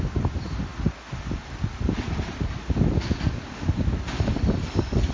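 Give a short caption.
MBTA Red Line subway train arriving at an underground station platform.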